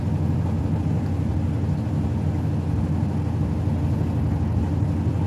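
Mademsa top-loading washing machine in its spin cycle: the drum spinning, giving a steady low hum.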